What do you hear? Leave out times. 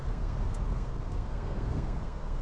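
Mahindra Bolero's diesel engine and tyres running slowly on a wet, flooded road, a steady low rumble mixed with the even hiss of heavy rain, heard from inside the cabin.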